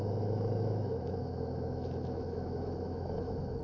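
Honda CB500X parallel-twin engine running as the motorcycle rides along, with steady wind and road rush over it. The engine note drops a little about a second in.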